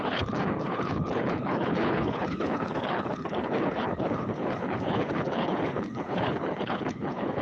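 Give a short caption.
Wind buffeting the microphone of a camera carried aloft on a kite: loud, steady wind noise full of crackles and rattles.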